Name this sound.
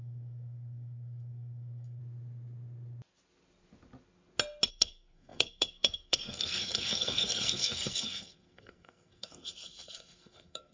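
whisk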